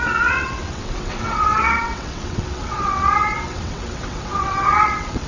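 Kitten meowing four times, about one and a half seconds apart, each meow a short call that rises and falls in pitch.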